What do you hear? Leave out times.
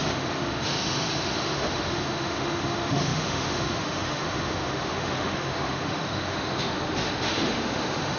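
JWZ-BM 12D extrusion blow molding machine running while making 10L jerrycans.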